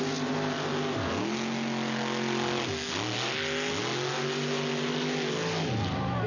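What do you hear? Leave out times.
Mega mud trucks' big engines revving hard as they race through the mud, the pitch climbing and falling over and over.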